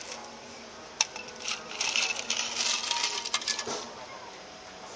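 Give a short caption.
Ice rattling and clinking as a plastic scoop digs through an ice bin and tips the cubes into a glass, with a few sharp clinks.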